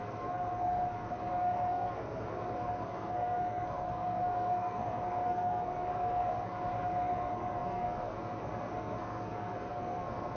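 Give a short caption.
Steady road and engine noise inside a moving vehicle at highway speed.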